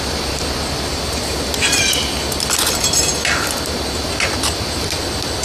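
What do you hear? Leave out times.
Old bicycle chain clinking and clicking in light, irregular bursts as it is pulled out through the drivetrain after being split open at the master link.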